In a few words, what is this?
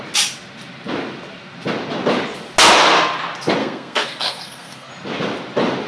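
pistol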